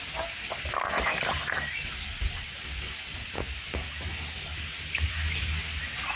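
Hands splashing and sloshing in shallow stream water while feeling under rocks for crabs, with a quick flurry of splashes about half a second in and single splashes later. A faint run of short high chirps comes near the middle.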